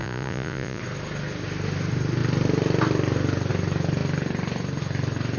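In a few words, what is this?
vehicle engine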